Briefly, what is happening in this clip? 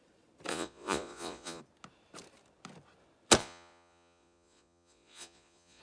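Hard plastic toolbox being handled and closed.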